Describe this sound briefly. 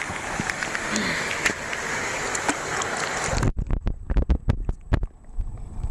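Steady rushing noise of moving water and wind at the water's edge while a bass is lowered into the current for release.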